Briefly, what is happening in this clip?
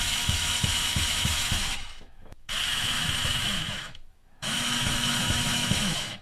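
Ryobi cordless driver running in short runs as it screws steel pillow balls into plastic C-hubs.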